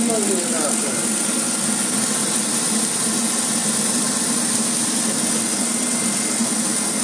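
Vorwerk robot vacuum running as it drives across carpet: a steady motor hum with a high, even whine from its suction fan.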